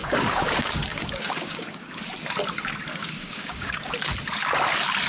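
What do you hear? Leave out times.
Wind and sea noise on a small fishing boat, with several short knocks.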